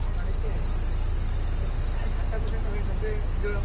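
Steady low rumble of a moving vehicle and road traffic, with voices talking faintly over it.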